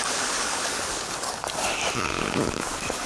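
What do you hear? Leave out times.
Footsteps of rubber boots wading through shallow bog water among grass tussocks, sloshing steadily.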